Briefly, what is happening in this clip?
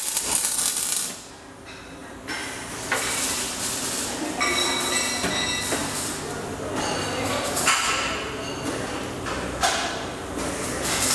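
Metalwork shop noise: steel tubes and jig clamps knocking and clanking.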